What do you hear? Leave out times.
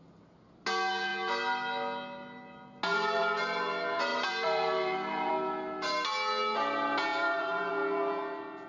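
Bronze church bells of an eight-bell peal in C, swung full circle on wheels and rung by hand.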